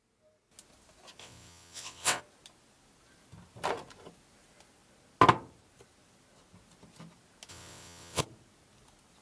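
Plastic food-storage containers set down one after another on a hard desk: a series of separate knocks and clatters with small handling noises between them, the loudest a little past halfway through.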